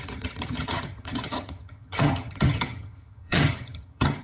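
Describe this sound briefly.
Irregular clicks, taps and knocks of a freshly glued wooden frame being handled and pressed together on a table.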